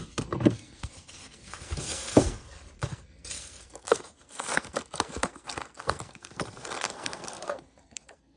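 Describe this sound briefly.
Crinkling and tearing of a foil package being handled and opened by hand, with light knocks and rustles of paper plates being set out on a counter.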